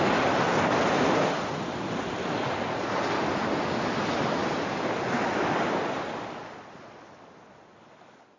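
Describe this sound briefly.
Sea waves washing on a shore.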